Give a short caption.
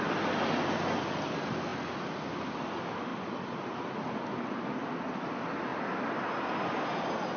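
Road traffic going past.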